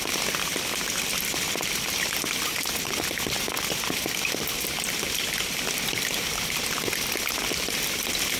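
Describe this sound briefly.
Steady rain: many separate drops tapping irregularly on a surface over a soft continuous hiss.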